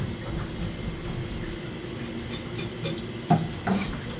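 Steady low hum throughout, with a sharp knock about three and a half seconds in and another about half a second later as gizzard shad are handled on a plastic cutting board.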